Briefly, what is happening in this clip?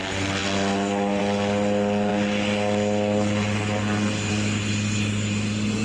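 Cessna 208 Caravan's Pratt & Whitney PT6A turboprop running as the aircraft taxis past on grass.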